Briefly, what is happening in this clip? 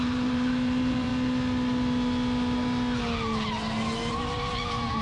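Kawasaki ZX-14 sportbike's inline-four engine held at high revs during a burnout, its rear tyre spinning and screeching on the tarmac to heat it before a drag run.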